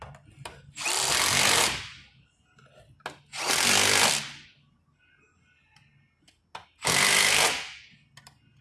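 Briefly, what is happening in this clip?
Cordless impact driver turning the bolts of a bearing puller on a shaker box.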